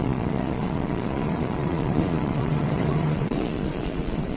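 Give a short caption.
Diesel train heard from inside the carriage while running along the line: steady running noise under a low engine drone.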